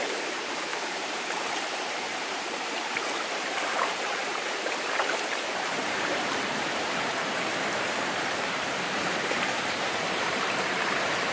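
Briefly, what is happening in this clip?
Shallow, fast river flowing over rocks.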